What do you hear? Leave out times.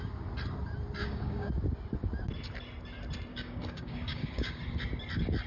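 Guinea fowl calling: a rapid, evenly repeated chatter of harsh calls, over a low rumble of wind on the microphone.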